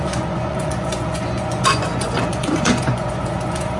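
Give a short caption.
Long beans and ground meat in a frying pan on the burner, with water just added, simmering with light crackling ticks over a steady hum.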